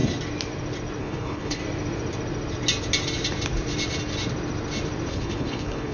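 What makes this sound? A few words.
clicks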